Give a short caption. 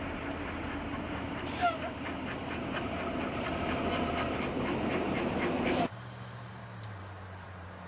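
Vehicle engines running in deep snow, in three short cuts. First a deep truck engine whose pitch rises and falls as it revs.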